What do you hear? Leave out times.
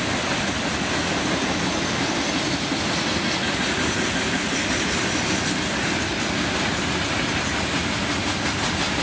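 A freight train of CSX hopper cars rolling steadily past, its steel wheels clattering over the rail joints in a continuous loud rolling noise.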